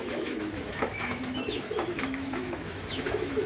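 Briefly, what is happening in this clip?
A flock of domestic pigeons cooing continuously.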